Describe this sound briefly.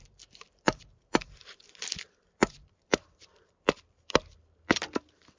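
A heavy machete chopping into an upright piece of wood on a stump chopping block.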